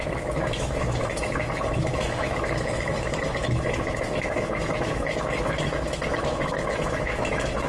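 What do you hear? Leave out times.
Broth of a white fish and green olive tagine simmering in a metal pot, bubbling steadily with many small pops.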